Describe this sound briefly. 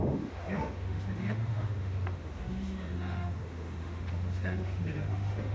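A boat's engine running with a steady low hum as the boat moves through the water, while wind buffets the microphone in gusts.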